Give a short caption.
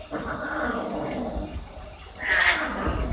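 Two cats scuffling, with short hissy cries and a lower drawn-out growl.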